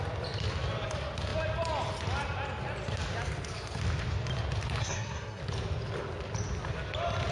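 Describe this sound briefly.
Pickup basketball on a hardwood gym floor.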